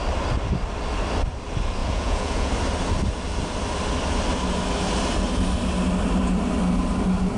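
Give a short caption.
Freight train with Renfe class 269 electric locomotives passing close.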